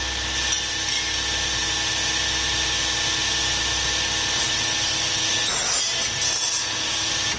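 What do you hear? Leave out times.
A bench-mounted workshop machine running steadily with a hum and hiss.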